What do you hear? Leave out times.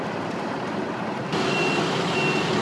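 Heavy diesel trucks running at a work scene, a steady engine and traffic noise that changes abruptly at several cuts.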